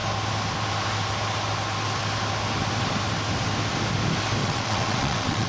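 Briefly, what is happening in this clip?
Diesel farm machinery engine running steadily: a low drone with a faint, even whine on top.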